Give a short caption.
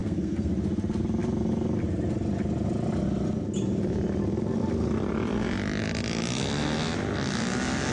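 Small single-cylinder underbone motorcycle engines running, with a few throttle blips that rise and fall in pitch.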